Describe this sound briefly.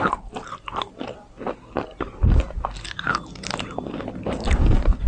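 Close-miked crunching and chewing of broken clay pot pieces: irregular sharp cracks as fragments are bitten and ground between the teeth, some bites much louder than others.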